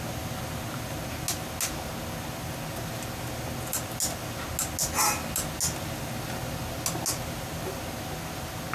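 About eleven sharp clicks in irregular pairs and small groups over a faint hiss, ending about three-quarters of the way through: the push buttons of a homemade Arduino heater controller being pressed to step through its display menus.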